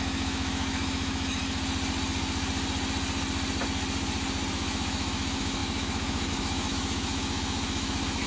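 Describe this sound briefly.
Large vertical sawmill band saw running with a steady drone while a small teak log is pushed through the blade.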